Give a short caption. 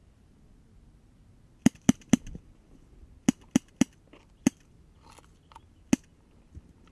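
Airsoft pistol firing eight sharp shots.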